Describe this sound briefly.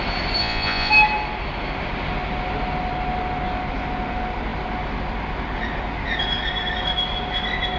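Passenger train behind a class 754 diesel locomotive rolling into the station.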